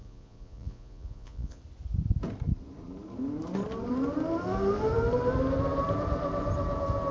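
Velimotor VGX6 electric motorcycle's drive whining as it pulls away: a pitched whine that rises steadily with speed from about halfway in, then levels off and eases slightly near the end. A few knocks and low rumbles come before it.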